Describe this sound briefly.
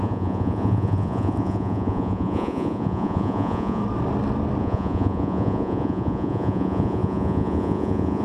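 Onboard sound of an asphalt modified race car's V8 engine running on track.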